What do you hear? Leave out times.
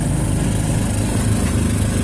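Small gasoline engine of a Disneyland Autopia car running steadily as the car drives along the track, heard from the seat.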